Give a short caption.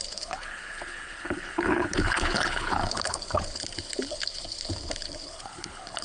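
Water sloshing and gurgling around an underwater action camera, with many small clicks and knocks.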